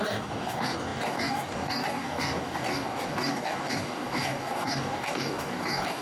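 Gear-cutting machine's toothed cutter cutting teeth into a cast metal gear blank, with a steady machine noise and a regular metallic clack about two or three times a second, one for each cutting stroke.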